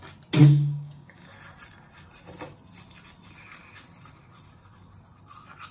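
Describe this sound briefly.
A manual toothbrush scrubbing teeth, a faint, even bristly brushing.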